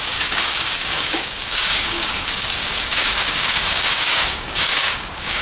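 Clear plastic wrapping crinkling as it is handled, in several uneven bursts of rustling.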